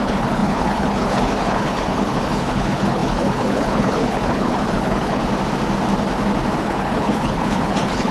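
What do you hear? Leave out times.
Steady background noise with a low hum, like air conditioning in a small room. Faint scratches of a marker pen writing on a whiteboard come through a few times.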